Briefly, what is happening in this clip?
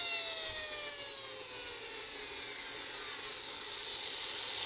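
Dynabrade 51700 air-powered pencil grinder running free with no load.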